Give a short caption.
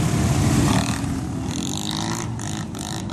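Motorcycle engine revving as the bike pulls away.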